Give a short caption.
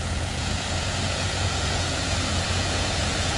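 An engine idles with a steady low hum.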